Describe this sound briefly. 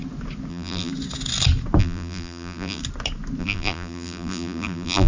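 Carving knife slicing thin chips from a small wooden block: faint scraping cuts and crisp snaps of wood, about half a dozen strokes with pauses between.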